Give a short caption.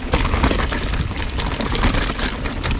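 Mountain bike riding down a rocky, chunky trail: a quick, irregular run of clicks and rattles from the bike over the rocks, over a steady low rumble.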